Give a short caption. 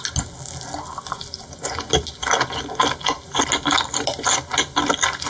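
Close-miked chewing of chewy seafood: a dense, irregular run of wet clicks and smacks from the mouth.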